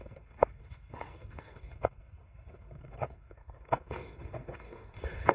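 Scattered light clicks and knocks of hands working a rubber intake hose and its plastic fittings off the throttle body, with a soft rustle about three and a half seconds in and a quick cluster of sharp clicks near the end.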